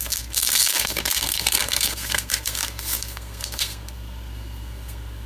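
Foil wrapper of a Donruss Optic basketball card pack crinkling and tearing as it is opened by hand, in quick irregular bursts that stop about three and a half seconds in.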